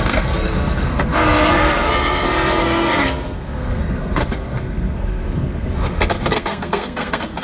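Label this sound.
car exhaust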